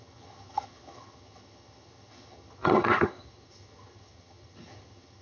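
A large plastic Play-Doh container set down on a tabletop: a short clatter of several knocks about two and a half seconds in, with a faint click about half a second in and little else.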